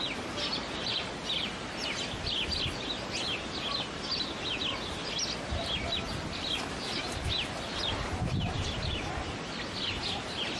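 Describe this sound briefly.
Small birds chirping, many short high chirps in quick runs.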